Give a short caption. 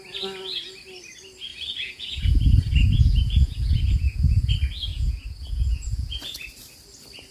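Outdoor garden ambience: many small birds chirping.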